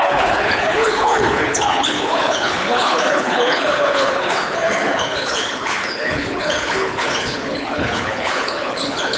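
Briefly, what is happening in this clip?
Basketball dribbled on a hardwood gym floor, with repeated bounces, over the continuous chatter and shouts of a crowd echoing in a large gymnasium.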